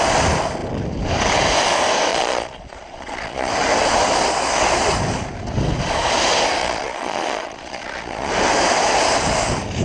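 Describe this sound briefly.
Wind rushing over the GoPro microphone during a downhill ski run.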